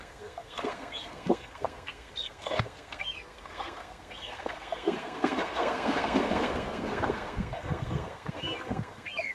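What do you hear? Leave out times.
A gosling peeping rapidly and continuously, with short repeated rising-and-falling cheeps.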